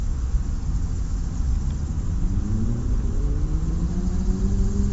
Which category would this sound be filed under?
Soundscapes > Nature